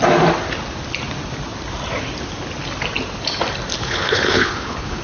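Mostly quiet, with faint eating sounds of instant noodles: small mouth clicks of chewing and a soft slurp about four seconds in. A brief louder sound comes right at the start.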